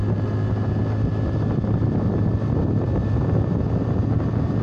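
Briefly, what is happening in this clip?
Bajaj Boxer BM 125 X single-cylinder four-stroke motorcycle engine running under way, mixed with wind rush on the microphone.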